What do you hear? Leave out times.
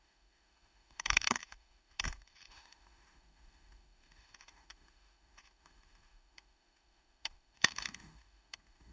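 Ice axes striking and scraping into frozen waterfall ice and snow, making irregular knocks.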